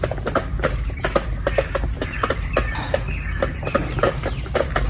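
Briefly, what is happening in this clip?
Chickens pecking grain from the ground around a feeder.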